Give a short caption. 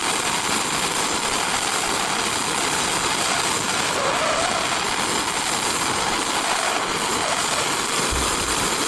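Handheld turbo torch burning with a steady roar as its flame heats a copper pipe elbow up to soldering temperature, about 260 degrees.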